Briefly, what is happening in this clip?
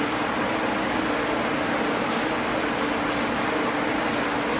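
HVLP spray gun spraying stain in a series of passes, its hiss starting and stopping with each trigger pull.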